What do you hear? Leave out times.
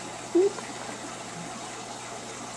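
Steady rush of water circulating in a pond tank, with a low steady hum underneath.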